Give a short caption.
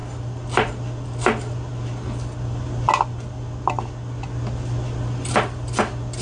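Chef's knife chopping bell peppers on a plastic cutting board. The blade knocks sharply on the board in short runs, with pauses between them, over a steady low hum.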